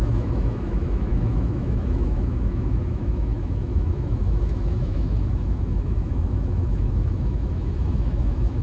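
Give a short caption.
Steady low road rumble and tyre noise of a moving car, heard from inside.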